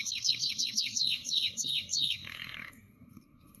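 Male domestic canary of the Belgian breed singing: a phrase of about a dozen clear whistled notes, each sliding steeply downward, coming more slowly towards the end and closing on a short buzzy note.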